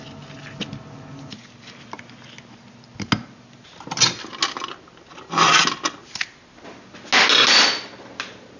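Metal parts and tools being handled on a workbench: a few light clicks, then three short bouts of clinking and scraping, the last one the loudest, near the end.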